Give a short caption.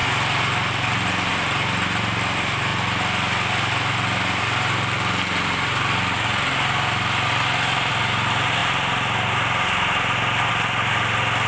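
Walk-behind power trowel's small petrol engine running steadily while its spinning blades smooth wet concrete.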